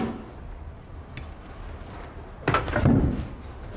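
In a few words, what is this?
knocking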